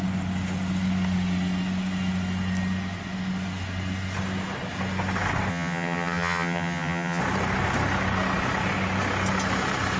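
Kubota 70 rice combine harvester's diesel engine running with a steady low hum as the machine drives closer. About four and a half seconds in, a louder rushing noise rises over the hum as it comes up close over the cut straw.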